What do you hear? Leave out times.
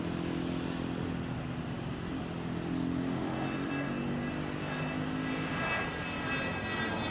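Small business jet taking off at full power, the engine note rising in pitch as it accelerates and climbs out.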